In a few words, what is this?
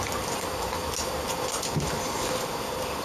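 foil tape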